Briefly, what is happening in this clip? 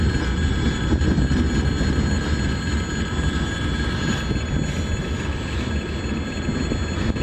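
Freight train wagons rolling past at a level crossing: a steady rumble of steel wheels on the rails, with a steady high-pitched ringing over it.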